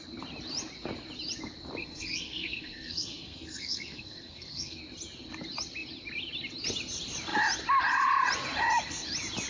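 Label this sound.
rooster crow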